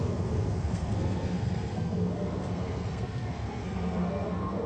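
2009 NABI 40-foot suburban transit bus under way, heard from on board: its Caterpillar C13 diesel running steadily with a whine from the drive axle that rises and falls in pitch with road speed, most clearly in the last couple of seconds.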